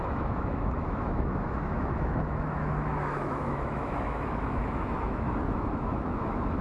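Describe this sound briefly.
Steady rushing noise of riding a bicycle along a city road: wind on the handlebar camera's microphone mixed with the hum of nearby car traffic.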